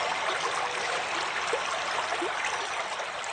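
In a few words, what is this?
stream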